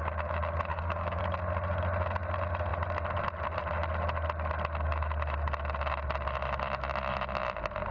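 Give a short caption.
Motorcycle engine running at a steady pace, with wind noise rushing over an on-bike camera mic.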